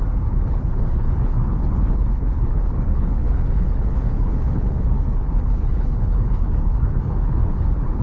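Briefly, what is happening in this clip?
A car driving at steady speed: a constant low rumble of road and engine noise.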